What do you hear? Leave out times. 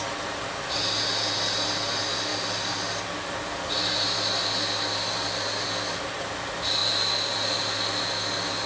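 Tormach CNC mill spindle running, spinning a brass rod against a stationary turning insert, used as a lathe.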